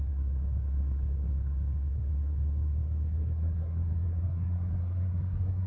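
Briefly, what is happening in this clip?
Small plane's engine droning inside the cabin.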